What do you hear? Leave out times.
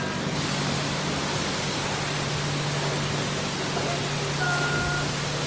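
High-pressure car-wash wand spraying water onto a car's wheel and body: a loud, steady hiss, with a low steady hum underneath.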